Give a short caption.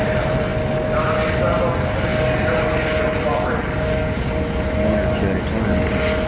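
Helicopter overhead: a steady drone with a constant whine over a low rumble, with faint voices underneath.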